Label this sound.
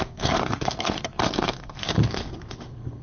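plastic wrapper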